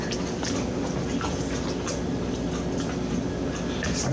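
Close-up mouth sounds of a person chewing a sandwich: scattered soft wet clicks and smacks, with a short breathy hiss about three and a half seconds in.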